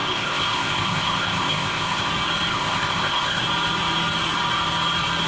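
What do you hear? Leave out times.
Wood lathe running steadily with a pen blank spinning on its mandrel, a constant high whine over a low hum, during buffing of microcrystalline wax onto the blank with a paper towel.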